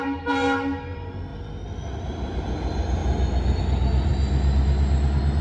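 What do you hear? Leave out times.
Two short blasts on an Indian Railways WDP4D diesel locomotive's horn.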